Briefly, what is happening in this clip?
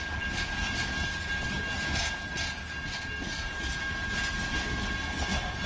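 Loaded coal hopper cars rolling past, steel wheels clicking and clattering over the rail joints in an irregular run, over a steady rumble. A thin, steady high-pitched tone runs underneath.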